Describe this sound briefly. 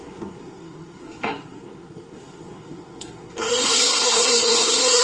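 A few light knocks of a spatula stirring in a plastic pitcher.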